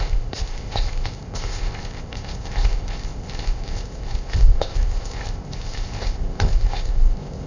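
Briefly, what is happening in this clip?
Wooden chopsticks stirring instant jjajang noodles in thick black-bean sauce inside a paper cup: wet squishing and scraping against the cup wall.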